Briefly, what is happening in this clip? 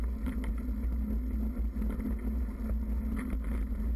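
Continuous riding noise from a camera moving along a dirt forest trail: heavy wind buffeting on the microphone over a steady low hum, with an occasional faint knock from the rough ground.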